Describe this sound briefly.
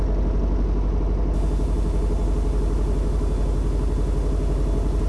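Van's RV-6A's piston engine running steadily at low power through the cockpit audio.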